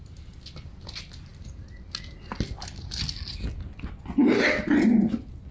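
Shiba Inu puppy giving a short two-part bark in play, about four seconds in. Light clicks and taps come before it.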